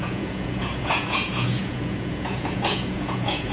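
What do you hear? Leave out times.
Scattered metallic clinks and scrapes of a hand tool on the bolts of an electric scooter's seat mount as the seat is taken off, over a steady low hum.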